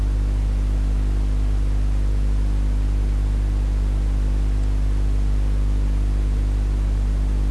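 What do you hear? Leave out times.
Steady electrical mains hum, a low buzz with a ladder of overtones, over an even hiss of microphone noise.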